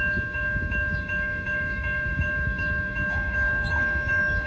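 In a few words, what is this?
crossing bell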